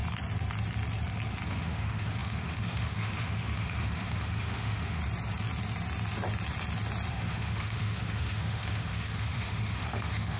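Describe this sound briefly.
Cabbage, bean sprouts and carrot sizzling as they stir-fry with pork in a frying pan, with now and then a light knock of a wooden spatula against the pan. A steady low hum runs under the sizzle throughout.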